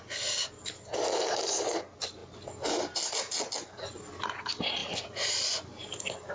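Close-miked eating sounds of snakehead fish porridge: slurping and chewing in loud, noisy bursts, the longest about half a second in, with a quick run of smacking sounds around the middle. Chopsticks and a metal spoon scrape in a glass bowl between mouthfuls.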